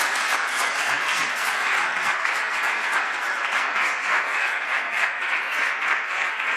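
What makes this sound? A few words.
audience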